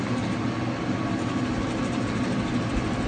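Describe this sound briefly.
A steady low mechanical hum, with a faint thin tone over it and a couple of soft knocks.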